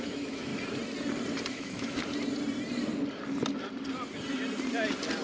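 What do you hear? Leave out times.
Mountain bike riding fast down a dirt singletrack, heard from on the bike: knobby tyres rolling over dirt and leaves, with the frame and chain rattling and knocking over the bumps throughout.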